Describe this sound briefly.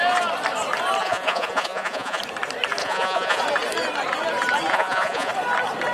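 Spectators' voices overlapping in conversation and calls, with no one voice standing out, at an outdoor sports field.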